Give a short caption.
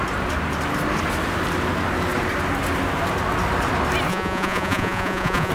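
City street ambience: steady traffic noise under the indistinct chatter of a crowd of passers-by.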